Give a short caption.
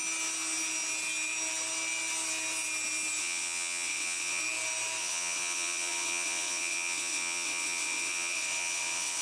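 Dremel rotary tool running steadily with a whine, its grinding bit shortening and blunting a great horned owl's talons.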